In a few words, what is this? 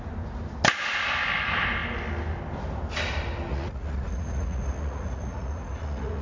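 air rifle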